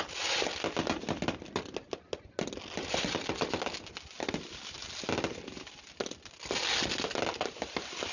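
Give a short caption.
Many consumer fireworks going off together: a dense, irregular run of bangs, pops and crackling from aerial bursts and spark fountains, with no pause.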